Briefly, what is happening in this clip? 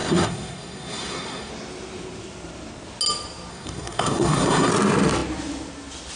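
Laboratory glassware and a metal filter stand being handled and set down on a wooden table: scattered clinks and knocks in several short clusters, a few of the glass clinks ringing briefly.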